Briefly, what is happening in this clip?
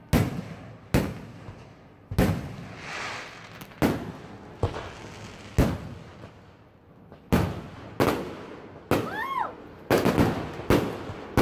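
Aerial fireworks display.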